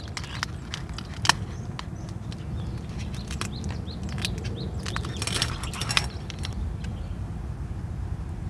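Hands handling a tortilla wrap on a perforated metal plate: soft rustling and scattered light clicks, with a denser crinkling stretch about five to six seconds in, over a steady low rumble.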